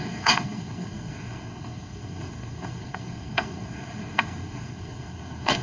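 Scattered sharp clicks of a small screwdriver and fingers against the plastic bottom panel of an HP Pavilion dv5 laptop as the hard-drive cover screw is undone. One loud click comes about half a second in, a few fainter ones follow through the middle, and another loud one comes near the end.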